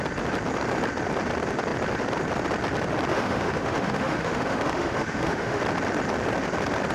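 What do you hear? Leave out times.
Wind rush on the microphone of a camera riding on a moving motorcycle, mixed with the sound of the bike underway. It is loud and steady.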